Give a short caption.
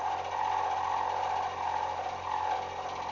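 Milling machine with an end mill side-milling the steel shank of a drill bit.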